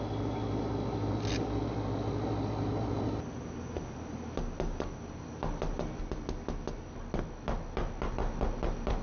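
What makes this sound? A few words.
soft-serve machine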